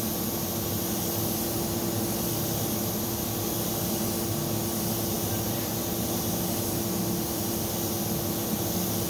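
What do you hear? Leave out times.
Paint spray booth ventilation running steadily: an even rush of air with a steady low hum.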